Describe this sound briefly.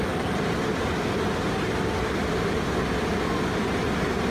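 Premier car wash dryer blowers and tunnel equipment running steadily and loudly, an even fan noise with a low hum.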